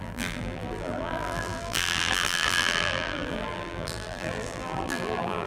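A loaded barbell with bumper plates is dropped onto a rubber gym floor about one and a half seconds in. It makes one loud thud, followed by a brief metallic rattle as it rings out.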